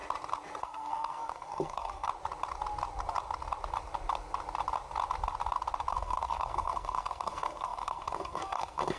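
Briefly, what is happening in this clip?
Paintball markers firing.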